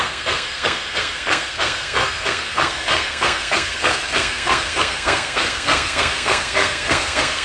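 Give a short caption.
Hunslet Austerity 0-6-0 saddle-tank steam locomotive working a train.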